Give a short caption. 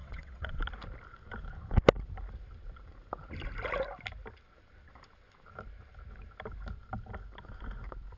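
Underwater sound picked up by a GoPro in its waterproof housing.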